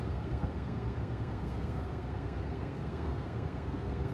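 Subway train running: a steady low rumble with a wash of running noise.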